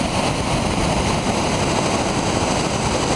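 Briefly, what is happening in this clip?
Whitewater rapids rushing over boulders: a loud, steady wash of water.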